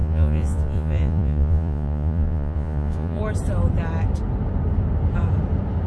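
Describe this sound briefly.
Steady low rumble of a car heard from inside the cabin, under a woman's talking that comes and goes.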